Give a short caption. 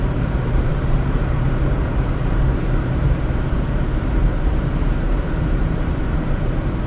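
Steady road and engine noise of a car cruising at highway speed, heard from inside the cabin.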